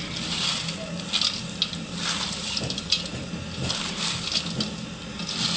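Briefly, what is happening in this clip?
Hands mixing and squeezing fried onions, fresh coriander, mint, green chillies and chopped tomatoes with spices in a bowl: irregular wet rustling and crunching.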